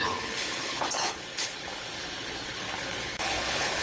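Sliced meat, carrot and onion sizzling in oil in a roasting pan while a metal spoon stirs them, with two short scrapes or clinks of the spoon against the pan about a second in. The mixture is stewing in its own juice.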